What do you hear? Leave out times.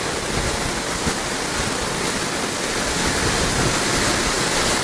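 Rough ocean surf with whitecaps breaking onto the beach: a steady rushing wash of water.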